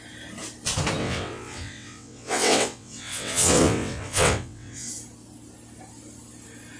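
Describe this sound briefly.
A handful of separate clacks and knocks.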